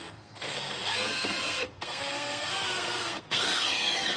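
Cordless drill boring a hole up through a caravan floor from underneath, run in three spells with the trigger let off briefly between them. The motor's whine climbs in pitch in the first spell and sags in the last, as the bit loads up in the floor.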